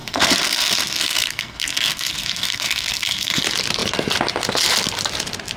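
Cellophane wrapper of a 1989 Fleer baseball card rack pack crinkling as it is cut open with scissors and handled, starting about half a second in and going on in a dense run of crackles and sharp clicks.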